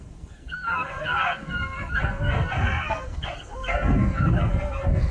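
A pack of rabbit hounds baying, several voices overlapping, starting about a second in. It is the sound of the dogs running a rabbit's trail. Wind rumble on the microphone grows stronger near the end.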